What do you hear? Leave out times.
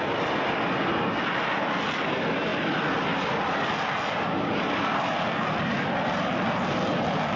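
Lockheed Martin F-35B in a hover: its F135 jet engine and shaft-driven lift fan running in a steady, loud roar with a faint high whine.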